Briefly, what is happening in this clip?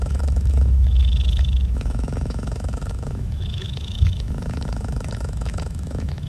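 Domestic cat purring steadily, the low rumble rising and falling in a regular cycle with each breath.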